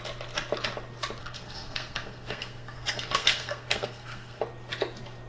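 A corgi eating from a plastic slow-feeder bowl: a string of irregular clicks as it eats.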